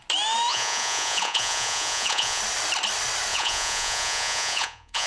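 Milwaukee M18 Fuel cordless drill running with no load, powered by its freshly rebuilt battery pack. After a short first burst, the motor spins up with a rising whine, holds at speed for about four seconds, stops, and runs again briefly near the end.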